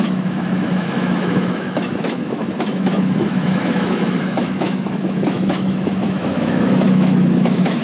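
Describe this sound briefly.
CrossCountry Voyager diesel multiple unit pulling out past the platform: a steady drone from its underfloor diesel engines, with wheels clicking over rail joints.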